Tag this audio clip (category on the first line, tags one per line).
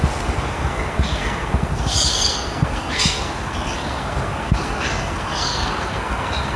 Soundscapes > Nature
Dawn
Peaceful